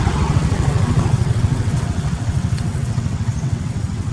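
A small engine running with a fast, even low throb, growing steadily fainter.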